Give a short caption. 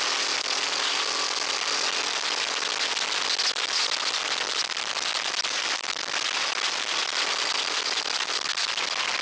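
Rental go-kart engine running hard under racing load, its pitch rising and falling as the kart speeds up and slows for corners, under heavy wind buffeting and crackle on the onboard microphone.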